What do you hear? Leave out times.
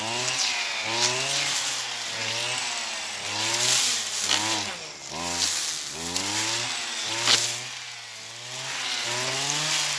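Brush cutter's small engine running, revving up and down over and over as the cutting head is swung through tall brachiaria grass, with a few brief sharper swishes as it bites into the grass.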